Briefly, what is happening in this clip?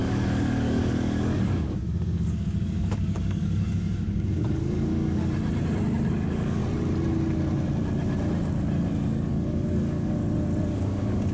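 ATV engine revving hard under load while it churns through deep mud.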